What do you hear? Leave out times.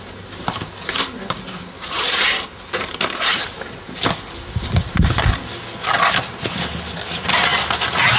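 Book pages and loose papers rustling in several short bursts as they are leafed through.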